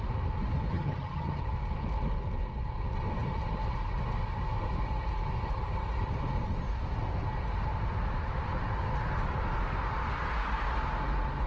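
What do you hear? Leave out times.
City street traffic noise heard from a moving bicycle: a steady low rumble with a constant hum running through it, and no single event standing out.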